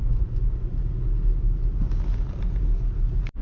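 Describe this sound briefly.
Steady low rumble of a car's engine and tyres heard from inside the cabin while driving on a snow-covered road.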